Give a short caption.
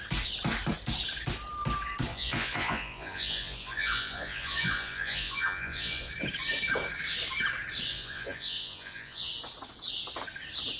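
Rural forest ambience.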